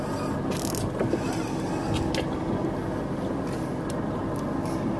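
A saltwater fishing reel on a bottom-fishing rod being cranked by hand, its gears ticking and creaking, over a steady low hum of a boat motor.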